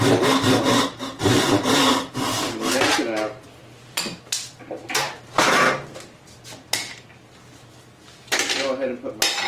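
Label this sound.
hand saw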